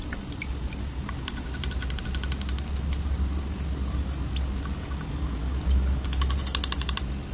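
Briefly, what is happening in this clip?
Plastic spoon stirring a wet Fevicol white-glue slime mixture in a plastic bowl.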